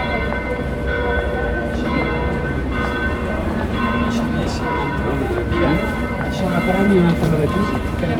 Tyn - Tyn Bells
Bells ringing at 6pm on a Sunday
Praha 1-Staré Město, Czech Republic, 12 April